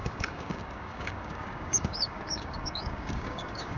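Small birds chirping in short, high, repeated calls from about halfway through. Underneath is a steady low background noise, with a few light clicks early on and a sharper knock just before the chirping starts.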